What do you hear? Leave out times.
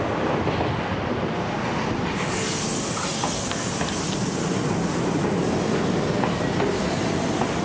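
Semboku Rapid Railway 7000 series electric train pulling out of the station, its wheels clattering over rail joints and its motor whine rising as it gathers speed.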